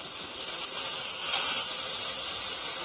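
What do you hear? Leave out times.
Mostly quiet.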